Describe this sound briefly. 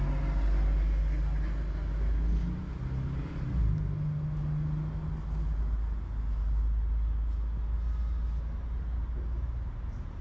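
White cat purring with its face right against the microphone, a loud steady low rumble.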